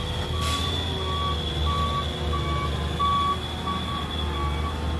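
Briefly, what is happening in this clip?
A heavy diesel truck engine runs steadily.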